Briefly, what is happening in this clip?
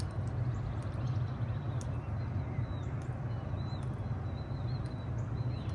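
A 2006 Bard wall-hung heat pump running in cool mode, its compressor and condenser fan giving a steady low hum with an airy rush. Birds chirp briefly and repeatedly over it.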